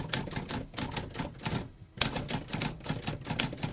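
Typewriter keys being struck in quick, irregular succession, with a brief pause about two seconds in.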